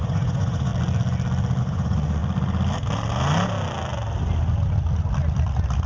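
Demolition derby car engine running, with one brief rev that rises in pitch and drops back about three seconds in.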